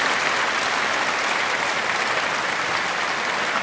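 Concert hall audience applauding: many people clapping steadily, easing off slightly toward the end.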